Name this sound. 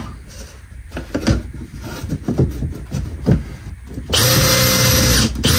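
cordless drill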